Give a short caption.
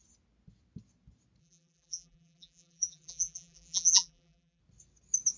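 Marker squeaking on a whiteboard as words are written: clusters of short, high squeaks.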